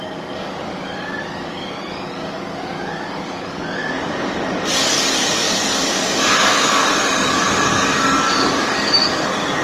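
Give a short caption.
R62A subway train departing a station.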